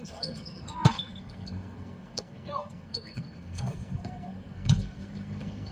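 A basketball bouncing on a hard outdoor court: a few separate hard bounces, the loudest about a second in and another near five seconds, with faint voices behind.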